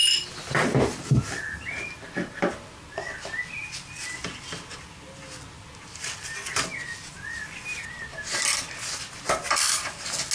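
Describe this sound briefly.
Hand tools working on a Briggs & Stratton mower engine. A socket ratchet clicks in several quick runs as bolts are turned.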